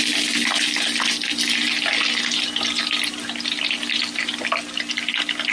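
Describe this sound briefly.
Prawn balls deep-frying in hot oil: a dense, steady crackle and sizzle of bubbling oil.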